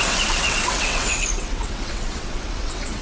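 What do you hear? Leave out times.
Andean forest ambience.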